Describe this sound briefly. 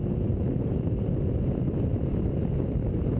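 Suzuki GS850's air-cooled inline-four engine, heard from the rider's seat, pulling away and upshifting, its pitch climbing in steps.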